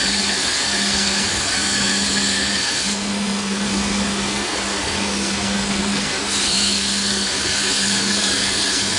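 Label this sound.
belt grinder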